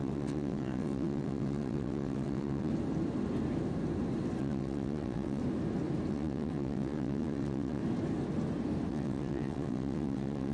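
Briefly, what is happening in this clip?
Steady cabin noise of an airplane in flight: the even, unbroken rush of engines and airflow heard from inside the cabin.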